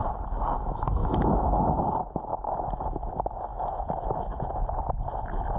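Stream water heard through a submerged camera's waterproof housing: a steady, muffled rushing with many scattered small clicks and knocks.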